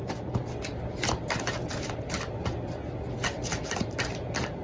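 A tarot deck being shuffled by hand: a quick, irregular run of soft card clicks and flicks, with a sharper snap right at the start.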